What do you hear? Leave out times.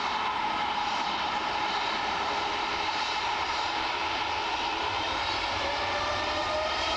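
Boeing 787-8 Dreamliner's jet engines whining steadily as the airliner taxis onto the runway.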